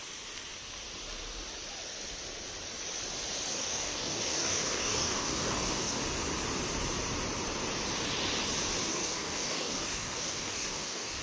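Sea surf breaking and washing up the shore: a steady rush of water that swells to its loudest in the middle and eases off toward the end.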